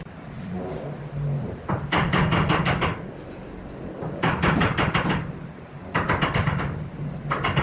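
Pencil scratching across the end grain of a round wooden slab as layout lines are drawn along a steel rule, in four bursts of quick back-and-forth strokes, about a second each.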